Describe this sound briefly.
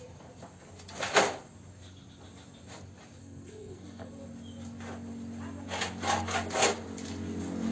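Tin snips cutting used corrugated zinc roofing sheet: a run of short metal snips, broken by several louder rattles of the thin sheet as it is shifted and bent.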